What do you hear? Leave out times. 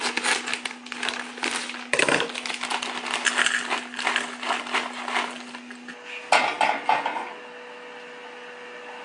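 A plastic bag crinkling and sliced almonds pattering into a ceramic bowl, a dense run of small clicks and rustles.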